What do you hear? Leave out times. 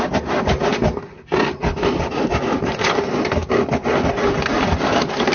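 Scissors cutting through a sheet of plastic bags ironed together in several layers, in a quick run of short snips.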